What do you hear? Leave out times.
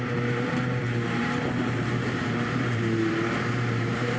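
Claas Jaguar 900 self-propelled forage harvester running under load as it chops grass, together with a Fendt 828 Vario tractor pulling the forage wagon alongside. It is a steady engine drone over a constant rushing noise.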